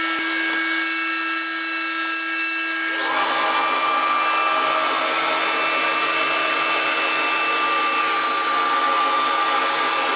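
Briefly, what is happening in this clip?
SCM Morbidelli N100 CNC router machining MDF, its spindle running with a steady whine over a noise of cutting and dust extraction.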